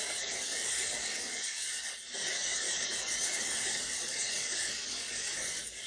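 Cologne being sprayed onto the neck and chest, a steady hiss of spray that runs almost without a break, thinning briefly about two seconds in and again about six seconds in.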